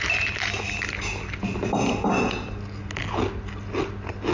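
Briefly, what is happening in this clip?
A person chewing and crunching food close to the microphone, with many small wet mouth clicks.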